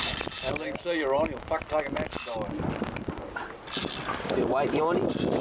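Indistinct men's voices talking, with a few light clicks.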